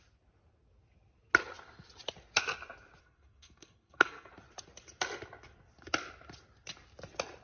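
Pickleball rally: paddles striking the plastic ball back and forth, sharp hits roughly once a second starting about one and a half seconds in, with fainter taps between.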